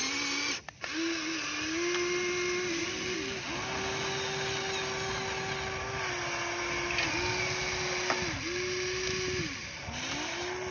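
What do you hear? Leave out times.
Huina radio-controlled toy excavator's small electric motors whining as it works its arm and bucket into the dirt. The whine holds one pitch, stops and starts again several times, and sags briefly in pitch now and then as the motors take the load.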